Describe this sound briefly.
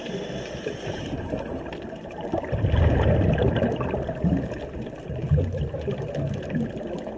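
Underwater sound of scuba diving: surging rumbles of exhaled bubbles and water moving past the camera housing.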